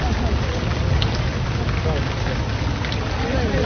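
Steady rain falling on umbrellas and wet pavement: an even hiss with scattered sharp drop ticks. Voices are faintly heard near the end.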